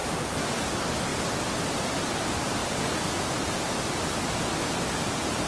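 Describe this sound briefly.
Steady rushing noise of a river in flood, fast floodwater churning in heavy standing waves.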